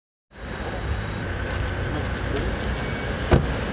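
Steady outdoor background rumble, with one sharp knock about three and a half seconds in.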